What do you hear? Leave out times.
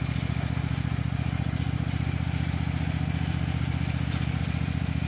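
Riding lawn mower's gasoline engine running steadily while mowing grass.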